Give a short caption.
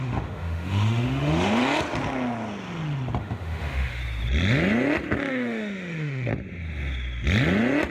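BMW X6 M (F86) 4.4-litre twin-turbo V8 through a catless Fi Exhaust valved system.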